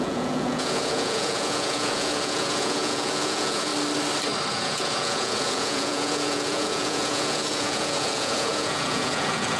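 Cincinnati mechanical sheet-metal shear running, a steady machine hum and whir; about half a second in, a louder hissing whir joins and runs on.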